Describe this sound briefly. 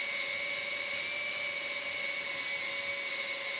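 Mobula tiny-whoop FPV micro drone's motors and propellers whining at a steady high pitch over a hiss, holding an even throttle.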